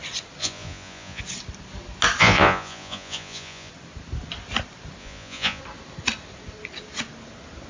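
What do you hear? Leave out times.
Metal palette knife scraping and pressing clay paste into a plastic printing cartridge: scattered clicks and short scrapes.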